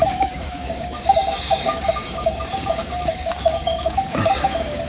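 Bells on grazing livestock, likely goats or sheep, clinking irregularly. Many short ringing notes near one pitch sound over a faint low rumble.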